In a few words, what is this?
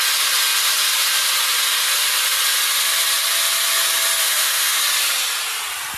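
power cutting tool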